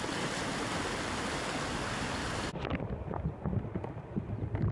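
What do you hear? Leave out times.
Steady rush of wind and surf on the open water.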